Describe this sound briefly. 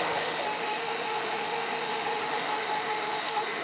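Milling machine with a 3/4 inch end mill cutting a slot in metal: a steady, rough cutting noise over a faint spindle whine.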